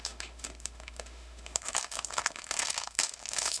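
Foil blind bag crinkling as it is handled and torn open: a rapid run of crackles that gets denser and louder about halfway through.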